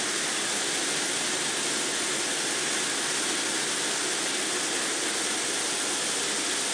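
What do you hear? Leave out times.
Multi-blade block cutter's water-cooled circular saw blades cutting through a stone block: a steady, loud grinding hiss of blades and water spray that runs on without change.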